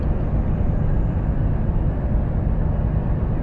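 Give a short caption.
Steady cab noise of a Volvo FH truck cruising at about 65 km/h: the diesel engine runs evenly under constant tyre and road noise, heard from inside the cab.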